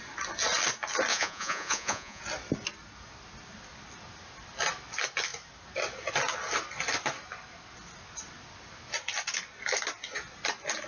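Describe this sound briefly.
Clear plastic packaging and tape crinkling and crackling as the action figure's weapon accessories are worked free, in three spells of handling with short pauses between.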